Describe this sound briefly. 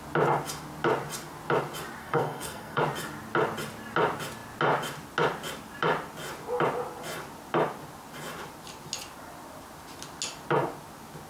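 Small hand plane stroking along a 15-degree kumiko trimming jig, shaving the angled end of a thin hoop pine kumiko strip.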